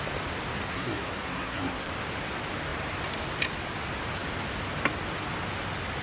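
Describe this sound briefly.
Steady rushing of a nearby river, with scattered sharp crackles and pops from a wood bonfire.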